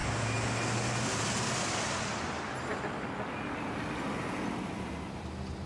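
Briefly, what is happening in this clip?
Road traffic noise: a steady rumble.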